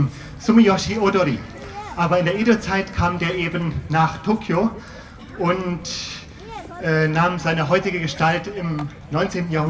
düsseldorf, eko-haus, japanisches sommerfest - japanisches sommerfest, kappore tanz, juli 2003
26 July, 16:30